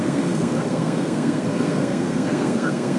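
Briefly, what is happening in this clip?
Steady cabin noise inside a Boeing 737 airliner, the even rush of engines and airflow, with no changes and no sudden sounds.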